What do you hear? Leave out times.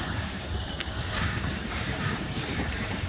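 LMS Black Five 4-6-0 steam locomotive at the head of its train, giving a steady hiss and tone over a low rumble.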